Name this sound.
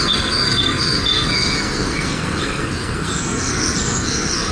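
bird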